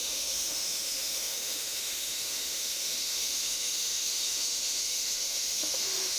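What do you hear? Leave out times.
Tyre-cutting machine running steadily.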